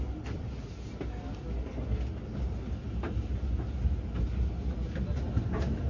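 Inside a carriage of the KA Bengawan Solo passenger train running slowly: a steady low rumble, with a few sharp clicks and knocks here and there.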